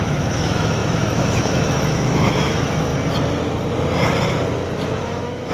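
Motorcycle being ridden: steady engine and road noise.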